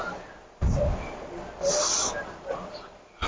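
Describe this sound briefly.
A man breathing hard after a set of weighted dips, catching his breath.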